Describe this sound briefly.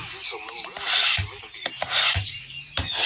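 Steel pocket-knife blade drawn in repeated strokes across the plate of a Work Sharp guided field sharpener, honing the edge to take off the burr.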